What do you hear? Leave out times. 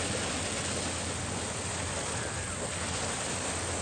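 Small waves breaking and washing up a sandy beach.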